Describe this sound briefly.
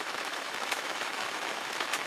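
Rain falling on tent fabric.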